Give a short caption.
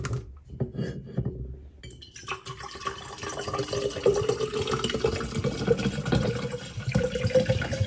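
Water poured from a plastic water bottle into a tall insulated tumbler in two long pours, the pitch of each pour rising as the tumbler fills. A few knocks and clicks of bottles being handled come first.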